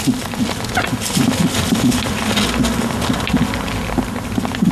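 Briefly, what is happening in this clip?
Rabbit kits jostling under their nursing mother in a straw nest: soft, irregular taps, thumps and rustles of fur and straw as they scramble for the teats.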